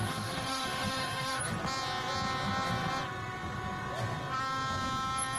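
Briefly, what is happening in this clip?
A chorus of horns blown at once, plastic vuvuzela-style trumpets among them, holding long overlapping notes at many different pitches over the noise of a mass of motorbikes. It stays loud and steady throughout.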